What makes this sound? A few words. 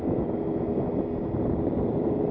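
motorcycle engine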